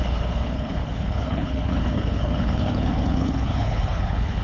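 Harley-Davidson Road Glide's V-twin engine running at low speed while the bike rolls along. It is a steady low rumble that swells a little in the middle.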